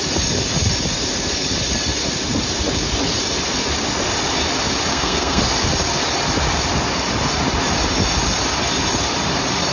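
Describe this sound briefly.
Passenger carriages of a steam-hauled train rolling on a curve, heard from a carriage window.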